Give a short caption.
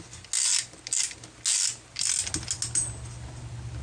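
Clicks and clinks of metal hardware as a crimped cable lug is bolted onto a finned aluminium heat sink.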